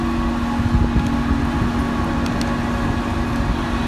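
A berthed long-distance car ferry's onboard machinery running with a steady low hum and drone, over an uneven low rumble.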